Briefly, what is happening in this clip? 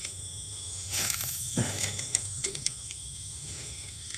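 Steady chorus of crickets and other insects, a few high continuous tones that hold level throughout.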